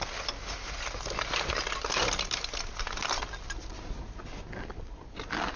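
Rustling and crackling with many small clicks, from a sack of charcoal being handled and its lumps tipped into the earthing pit.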